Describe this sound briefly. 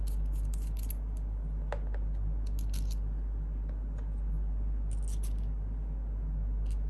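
Small metal parts of a ligature booster being handled and screwed onto the ligature.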